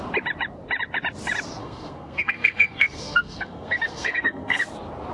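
Eaglet chick squawking in short, high calls that come in quick groups of three or four, with a few sharp clicks near the end.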